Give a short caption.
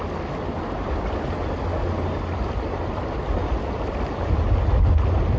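Brook water running with a steady rush.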